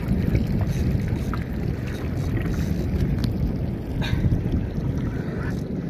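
Wind rumbling on the microphone over water lapping against a small boat's hull, a steady low noise with a few faint ticks scattered through it.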